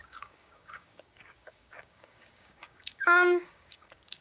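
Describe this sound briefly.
Crunchy snack chips, a Dorito and a barbecue potato chip, being bitten and chewed close to the microphone: a run of faint, short crackles.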